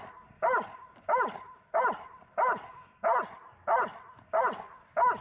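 Doberman barking in protection training: sharp guard barks in a steady rhythm, about one and a half barks a second.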